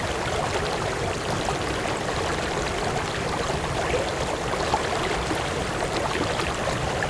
Soundscapes > Nature
Gentle stream before waterfall
Gentle stream picking up speed with the crash of the falls in the left channel. ORTF, Line Audio CM4's.
waterfall, river, stream, field-recording, water